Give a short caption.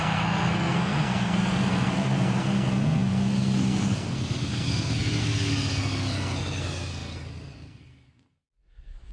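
Sport quad engine through an Empire aftermarket exhaust at full throttle, launching up a sand drag hill and shifting up through the gears, with the pitch stepping down at each shift.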